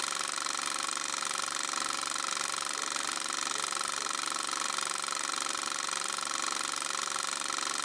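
A steady, fast mechanical rattle with a hiss over it, heavy in the highs. It fades in just after the start and cuts off abruptly at the end.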